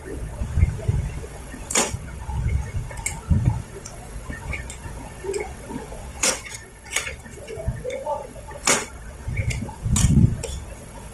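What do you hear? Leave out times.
Irregular sharp clicks and taps of a screwdriver and small metal parts while a carburetor is fitted to a Stihl MS250 chainsaw, about eight in all, mixed with dull low bumps from handling the saw's plastic housing.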